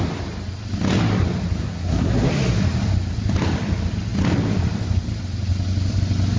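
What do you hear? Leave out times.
BMW R 1200 R boxer-twin engine through an aftermarket slip-on silencer, idling and blipped with about eight quick throttle revs in a row. After a cut it idles again.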